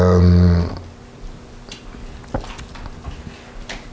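A man's deep voice holding one long, level, chant-like tone that stops about a second in, followed by low room sound with a few faint clicks.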